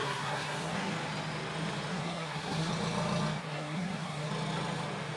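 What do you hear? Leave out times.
A steady low vehicle hum in the background, with scattered sharp clicks and knocks from plastic motorcycle fairing panels being handled and fitted.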